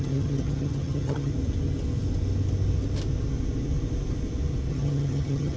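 Steady low road and engine rumble inside a moving Mercedes-Benz car's cabin, with a faint steady hum above it.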